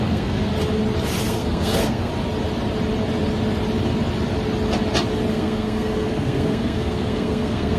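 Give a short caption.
Steady machinery noise of an industrial plant with a constant low hum, broken by a few brief hisses and clicks.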